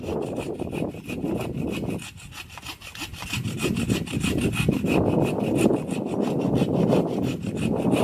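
Agawa Canyon Boreal21 folding bow saw cutting through a dead branch with quick back-and-forth rasping strokes, easing off briefly about two seconds in and then going on harder and steadier.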